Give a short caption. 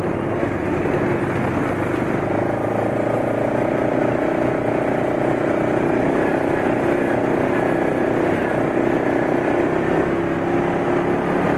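ATV engine running steadily under way on a gravel trail, heard close from the machine itself.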